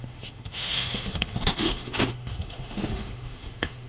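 A cardboard printer box being handled: a rustling scrape about a second in, then a few sharp taps and knocks against the cardboard, over a steady low hum.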